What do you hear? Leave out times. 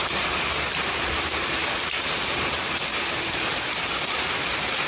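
Steady rain falling, with scattered single drops ticking.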